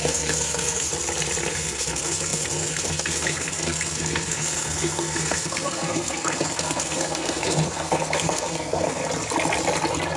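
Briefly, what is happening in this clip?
Tap water running into a metal bowl of split black gram while a hand stirs and rubs the lentils to wash them.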